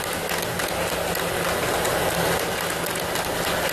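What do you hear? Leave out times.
N-gauge model train running on sectional track, hauling KATO 14-series 700 'Super Express Rainbow' cars: a steady whir from the motor with a rapid patter of wheel clicks over the rail joints.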